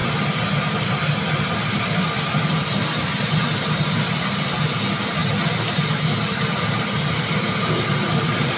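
A steady low hum with a high hiss, as from a small motor running.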